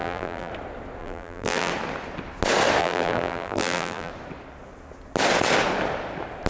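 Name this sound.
firework cake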